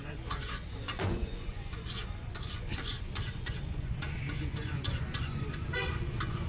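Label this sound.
cheese grater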